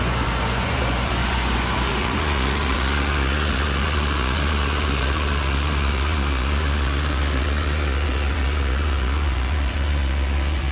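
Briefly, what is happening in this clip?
Loaded log truck's engine working hard under load as the truck climbs a steep, muddy slope.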